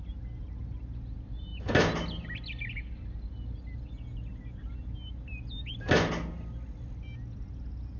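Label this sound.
motor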